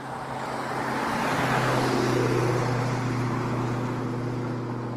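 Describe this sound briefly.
Car engines driving past.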